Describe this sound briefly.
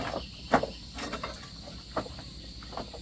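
Insects chirring in one steady high note, under a dozen or so irregular sharp knocks and clicks.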